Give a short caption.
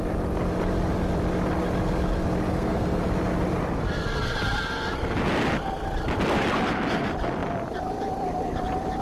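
Racing kart engine heard onboard at full throttle.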